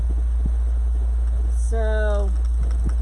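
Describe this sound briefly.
A wood burning tool's hot tip is drawn through plastic deco mesh on a cutting mat, giving faint, irregular scratchy crackles as it melts a cut line.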